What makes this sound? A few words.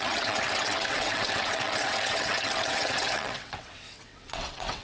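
stick blender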